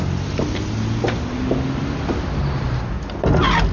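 A wooden front door with a glass panel being shut, a single sharp bang about three and a half seconds in, over a low steady hum.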